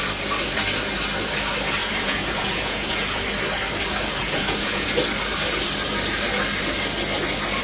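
Aquarium water running and splashing steadily from the tank's filter circulation, with a steady low hum beneath.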